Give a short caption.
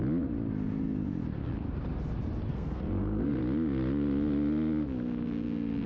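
Motocross bike engine heard from an onboard camera, revving up and down as the throttle is worked through the corners and jump faces. Its pitch rises and falls repeatedly.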